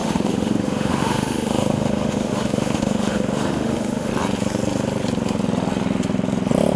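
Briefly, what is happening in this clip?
Honda Monkey-style minibike's single-cylinder engine running while being ridden, its pitch wavering up and down with the throttle.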